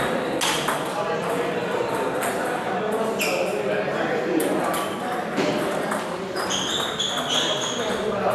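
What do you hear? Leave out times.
Table tennis balls clicking off bats and tables in rallies, with taps coming from several tables at once, over a steady background of many voices talking.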